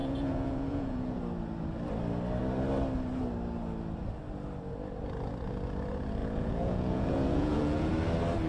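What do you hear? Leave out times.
KTM Duke 200 single-cylinder engine heard from the rider's seat, revving up and falling back over and over as the rider accelerates, changes gear and rolls off through the bends, over wind rush.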